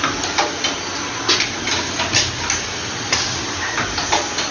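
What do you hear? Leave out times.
Paper baking cup forming machine running.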